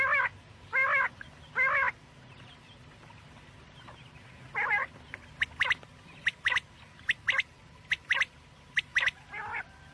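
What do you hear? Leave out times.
Quail calling repeatedly.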